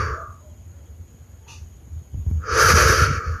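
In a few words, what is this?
breathing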